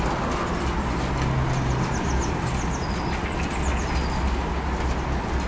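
Small songbirds chirping outdoors: several short falling notes and a brief rapid trill, over a steady low rumble.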